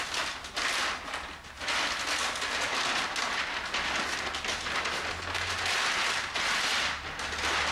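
Wrapping rustling and crackling in irregular swells as it is pulled off a framed portrait by hand.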